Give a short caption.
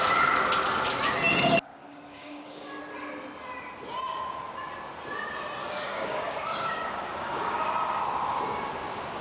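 Indoor hall ambience.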